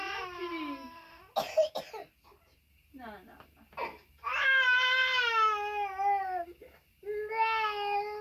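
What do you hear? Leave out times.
A young child crying in long, high-pitched wails, three drawn-out cries that each fall in pitch.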